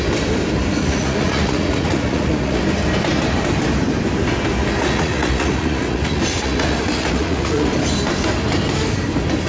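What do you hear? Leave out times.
Freight train cars (boxcars and covered hoppers) rolling past close by: a steady rumble of steel wheels on rail, broken by repeated sharp clacks as the wheels cross rail joints.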